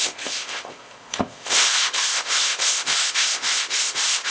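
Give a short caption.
A handsaw cutting a pine board in rapid, even back-and-forth strokes.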